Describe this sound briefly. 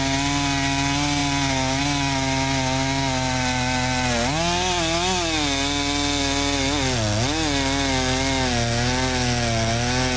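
Husqvarna 435 X-Torque two-stroke chainsaw at full throttle bucking firewood, its pitch dipping and recovering again and again as the chain loads up in the cuts.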